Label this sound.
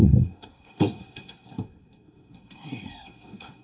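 cat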